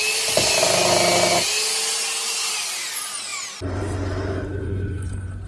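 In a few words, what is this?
angle grinder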